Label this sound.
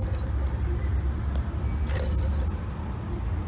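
cat toy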